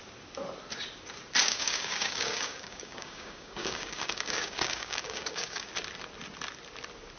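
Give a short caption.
Rustling and crinkling handling noise in irregular bursts as hands fold and arrange a towel on a bed pillow.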